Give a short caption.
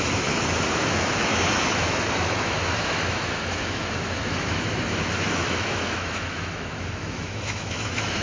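Surf washing onto a shingle beach, swelling and fading in slow waves, with wind buffeting the microphone.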